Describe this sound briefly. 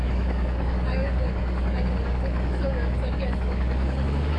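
Engine and propeller of a single-engine high-wing jump plane, heard from inside the cabin. It runs steadily at low power.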